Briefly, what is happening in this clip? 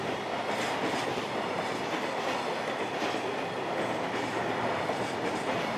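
High-speed container freight train passing through a station at speed.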